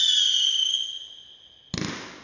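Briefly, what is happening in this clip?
Black Cat Night Howler 15-shot firework cake firing.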